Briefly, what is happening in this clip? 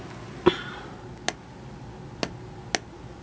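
Five sharp taps of a fingertip on an interactive touchscreen board while items are picked from its on-screen menu.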